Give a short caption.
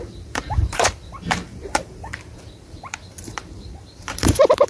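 Spurfowl pecking seed from a plastic bottle feeder on a wooden stump: irregular light taps and clicks, with a few louder knocks scattered through.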